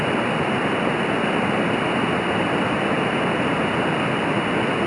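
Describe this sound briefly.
Jetted methanol alcohol stove burning at full pressure, its jets of flame giving a steady, even rushing hiss.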